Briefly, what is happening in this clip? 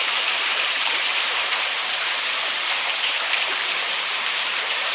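Steady rushing hiss of running water.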